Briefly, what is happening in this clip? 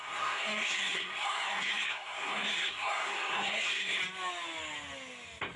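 Corded electric hand planer running loud and high-pitched, its whine wavering in pitch as the blades cut the board.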